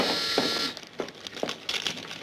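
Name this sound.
audience laughter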